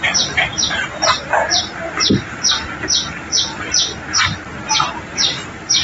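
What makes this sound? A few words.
bird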